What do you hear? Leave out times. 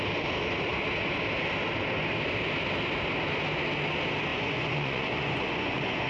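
Boeing 737-800's CFM56-7B turbofan engines running at taxi power as the airliner taxis past: a steady jet whine and rush.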